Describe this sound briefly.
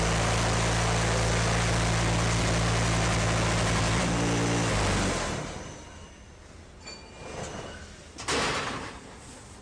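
Automatic concrete block and paving-stone making machine at work.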